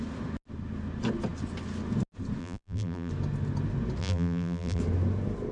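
Car engine running with road noise, heard from inside the cabin as the car drives off; the engine note grows louder about halfway through. There are a few light clicks and knocks, and several short silences early on.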